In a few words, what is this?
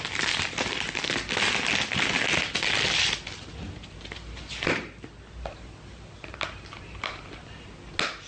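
plastic packaging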